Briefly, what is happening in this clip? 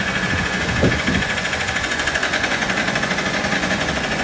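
Steady engine-like machine hum.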